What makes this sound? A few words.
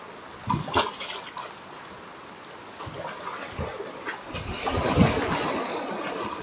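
sea waves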